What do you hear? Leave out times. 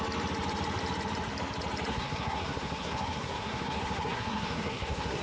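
Honda Little Cub 50's 49 cc four-stroke single-cylinder engine idling steadily.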